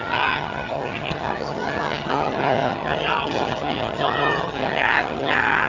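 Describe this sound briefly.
Players and spectators shouting and calling over one another during a game of Australian rules football, several voices at once with no clear words.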